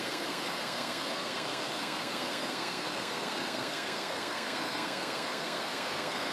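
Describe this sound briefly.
Mountain waterfall rushing steadily, a constant noise of falling water.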